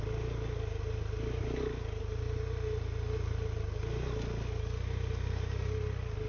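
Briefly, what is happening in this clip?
KTM 390 Adventure's single-cylinder engine running at a fairly steady pitch as the bike rides a dirt trail.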